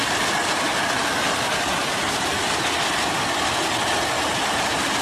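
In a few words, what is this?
freight train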